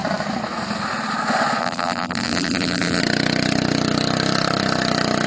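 Small single-cylinder petrol go-kart engine running under way; about two seconds in it gets louder and settles into a steady higher-revving note.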